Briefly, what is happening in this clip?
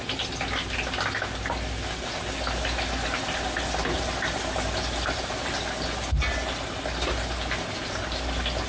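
Porgy fish frying in hot oil in a frying pan: a steady sizzle with scattered small crackles and pops.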